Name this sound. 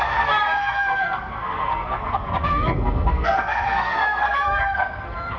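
rooster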